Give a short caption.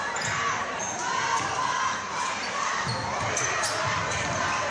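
Gym crowd at a basketball game, spectators shouting and cheering over the ball being dribbled on the hardwood court.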